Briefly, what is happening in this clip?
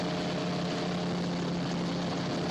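Gyrocopter in flight.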